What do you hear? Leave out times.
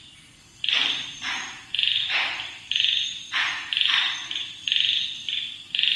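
Frogs calling in a quick series of short calls.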